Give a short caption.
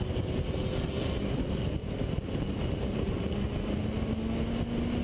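Motorcycle engine heard from onboard under hard acceleration, its pitch climbing through the revs and dropping briefly at gear changes, with steady wind rush over the rider.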